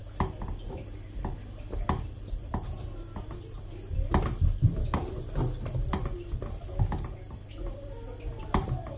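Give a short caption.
Hands turning and tossing spice-coated aubergine slices in a ceramic bowl: irregular soft taps, clicks and wet squelches of the slices against each other and the bowl.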